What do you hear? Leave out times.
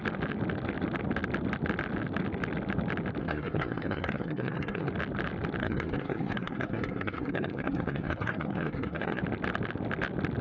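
Wind rushing over the microphone of a road bike's camera at about 25 mph, with steady tyre and road noise and frequent small ticks and rattles.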